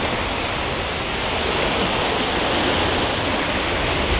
Kukuliškiai, Lithuania, on Dutchmans Cap
Standing on a highest place on Lithuanian seashore: so called The Dutchman's Cap. Just after a heavy rain, so there were rare 10 minutes to be alone on this tourists place. Sennheiser Ambeo headset.
Klaipėdos rajono savivaldybė, Klaipėdos apskritis, Lietuva, 2 July 2021, 14:30